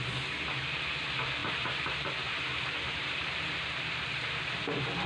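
Chicken deep-frying in hot oil in a metal wok, sizzling steadily, the sizzle growing stronger as runny kremes batter is poured into the oil. A spatula knocks and scrapes against the wok a few times, around the middle and again near the end.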